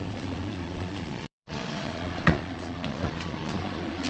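Honda outboard engine idling with a steady low hum while the boat holds position, with one sharp knock about two and a half seconds in.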